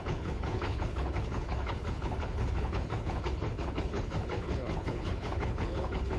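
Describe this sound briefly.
Working water-powered gristmill grinding flour: a rapid, steady clatter of the wooden hopper's feed shoe being shaken by the turning millstone mechanism, over the low rumble of the running stones and gearing.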